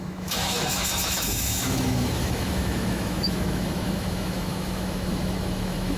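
2001 Mitsubishi Pajero engine cranked by the starter for about a second, catching and settling into a steady idle, heard from inside the cabin.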